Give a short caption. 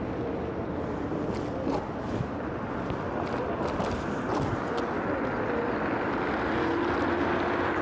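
Street noise heard from a moving e-bike, with a steady rush of wind and road noise.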